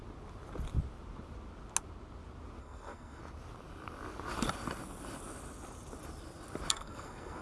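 Handling noise from fishing gear and clothing: a jacket rustling and scraping, with a few sharp clicks and taps of tackle as bait is worked onto a hook.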